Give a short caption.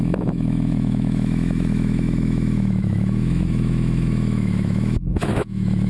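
2007 Yamaha R1's inline-four engine running at a steady idle through M4 aftermarket mufflers.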